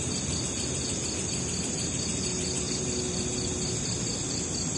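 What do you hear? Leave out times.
Night chorus of crickets and other insects: a steady high-pitched buzz with a rapidly pulsing trill just below it.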